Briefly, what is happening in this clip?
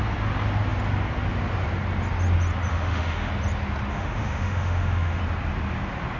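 Steady low drone of distant engines over a wide rushing noise, the hum swelling and fading in stretches.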